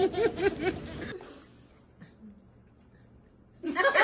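A young child laughing in quick repeated bursts for about a second and a half, then near quiet, then a baby starts laughing hard near the end.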